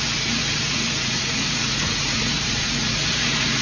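Marinated riblets sizzling steadily in a hot grill skillet as more pieces are laid into it.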